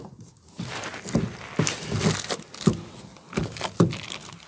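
Adjustable wrenches clicking and knocking against the brass hose fitting and the fuel nozzle while the fitting is tightened, a series of irregular short knocks and clicks.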